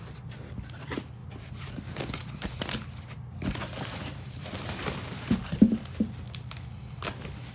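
A package being opened by hand: irregular crinkling and rustling of packaging, with a few louder handling knocks about five and a half seconds in.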